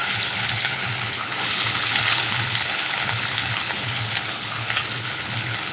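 Chopped onions and curry leaves sizzling in hot oil, with scattered light pops and crackles; the sizzle eases slowly after the onions go in.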